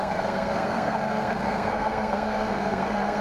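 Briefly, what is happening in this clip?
Homemade quadcopter's electric motors and propellers running steadily, heard close up from the GoPro mounted on it: a loud, even whirring hum with a few held tones.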